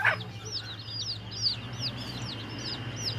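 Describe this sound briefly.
A flock of free-ranging desi chickens feeding: a mother hen clucking while her chicks keep up many short, high peeps. A few sharp taps stand out now and then.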